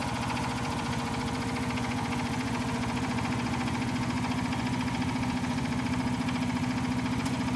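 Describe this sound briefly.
Yanmar 9-horsepower diesel engine of a YC90-G walk-behind tractor running steadily.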